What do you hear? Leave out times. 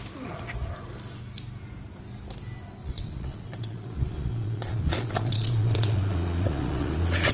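A cardboard drone retail box handled and cut open: the box rubbing and knocking in the hands, a small cutter blade slitting the seal, and the lid and contents sliding out, with scattered clicks and scrapes.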